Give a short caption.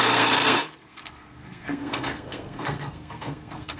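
Pneumatic air hammer rattling against the ATV's rear axle housing in three bursts.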